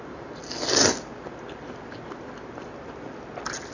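Konjac noodles in mala-tang broth being slurped close to the microphone: one loud slurp about a second in that builds and then cuts off, and a fainter, shorter one near the end.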